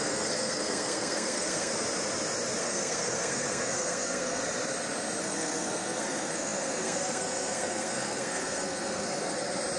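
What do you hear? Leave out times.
Small gas turbine of a PST Jets turbine power generator running steadily at speed while driving its alternator and generating power: a loud, even jet roar with a thin high whine on top.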